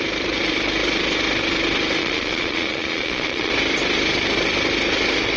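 Steady mechanical whir of a film camera's motor running during a take, growing slightly louder.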